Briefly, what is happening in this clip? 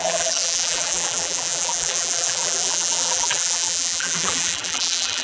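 Chain-link fence weaving machine running.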